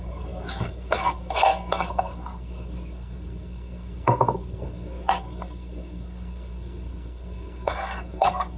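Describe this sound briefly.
Kitchenware clinks and knocks: a metal mixing bowl and utensil tapping against a metal muffin tin while filling is scooped into the cups, in a few short clusters with quiet gaps between, over a faint steady hum.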